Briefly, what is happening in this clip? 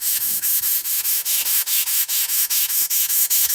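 Linen micarta knife handle being hand-sanded with a strip of abrasive paper pulled back and forth shoe-shine style.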